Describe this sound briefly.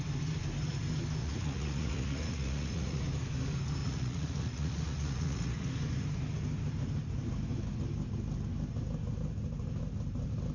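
Supercharged V8 of a 1993 Ford Mustang LX running at a steady idle.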